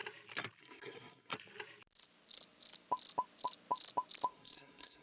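A cricket chirping: an even run of short, high chirps, about three or four a second, that starts and stops abruptly, after a few faint clicks.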